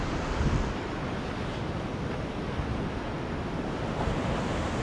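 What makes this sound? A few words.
surf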